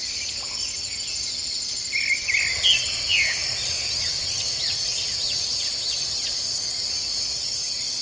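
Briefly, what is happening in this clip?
A steady chorus of crickets and other insects.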